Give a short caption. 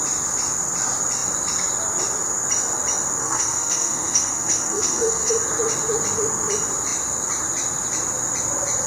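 Insects chirping steadily.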